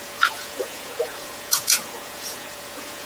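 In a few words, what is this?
computer mouse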